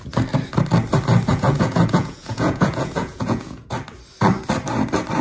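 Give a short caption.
Leatherman Surge's interchangeable saw blade sawing through a wooden tongue-and-groove board.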